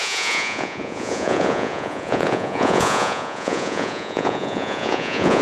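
New Year's Eve fireworks going off: rockets and firecrackers making a dense run of bangs and crackling, with a thin whistle from a rocket near the start.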